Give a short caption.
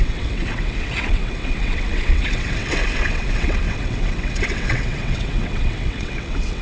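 Small waves lapping and sloshing against a kayak hull, with a low wind rumble on the microphone and scattered small splashes and knocks.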